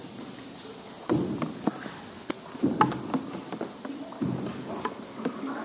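A wooden paddle boat being paddled: a low knock and splash about every one and a half seconds, with sharp clicks, over a steady high hiss.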